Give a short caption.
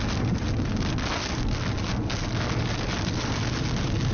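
Rain beating on a moving car's roof and windshield in a steady hiss, over the low drone of the car running on a wet road.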